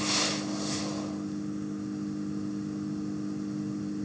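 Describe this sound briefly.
Steady low electrical hum on the microphone.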